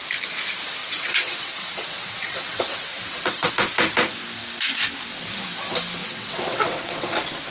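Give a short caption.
Kitchenware knocking and scraping.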